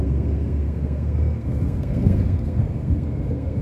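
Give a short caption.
City bus driving along, heard from inside the cabin: steady engine and road rumble.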